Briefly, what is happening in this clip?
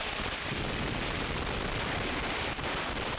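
125cc two-stroke kart engine running at racing speed, its pitch rising and falling through the laps, mostly covered by heavy wind rush on the onboard microphone. Loud throughout.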